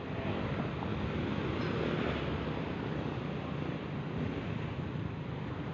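Wind buffeting the microphone over the steady drone of road and engine noise from a vehicle moving at speed.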